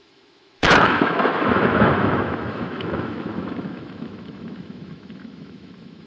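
A single 12-gauge pump shotgun blast firing 00 buckshot, about half a second in, followed by a long echo that slowly fades over several seconds and cuts off abruptly.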